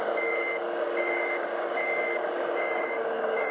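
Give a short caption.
Reversing alarm on a radio-controlled model truck beeping in an even, steady train over the whine of the model's motors and gears.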